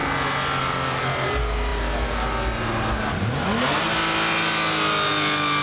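Dodge Grand Caravan minivan's V6 engine revved hard and held at high revs, its pitch dropping and climbing back up about three seconds in.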